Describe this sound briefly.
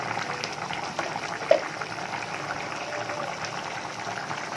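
Small-fish curry simmering in an uncovered karahi on a gas burner: a steady bubbling and crackling.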